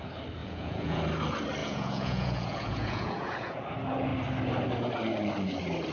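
Piston-engined propeller fighter flying a low pass overhead, its engine drone swelling about half a second in and the pitch shifting as it goes by.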